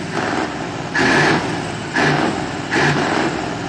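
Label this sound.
truck engine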